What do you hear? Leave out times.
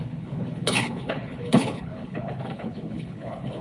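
A metal spoon stirring thick sauce-coated chicken wings in an aluminium wok. It scrapes and knocks against the pan.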